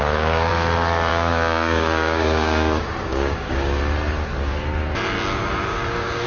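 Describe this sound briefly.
Vintage racing snowmobiles' two-stroke engines revving, their pitch climbing and dropping again and again as the sleds accelerate and back off around the course.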